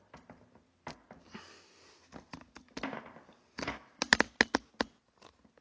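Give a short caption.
Handling noise as a DSLR on its tripod is moved into place.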